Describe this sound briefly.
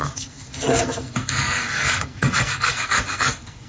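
Hand tool or brush rubbing and scraping over paper as a collage piece is glued down with matte medium.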